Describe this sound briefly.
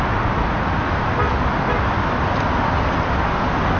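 Steady city road-traffic noise: a continuous rumble and hiss of cars on a multi-lane road.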